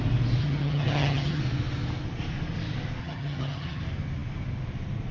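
Steady low rumble with an even hiss over it, swelling slightly about a second in.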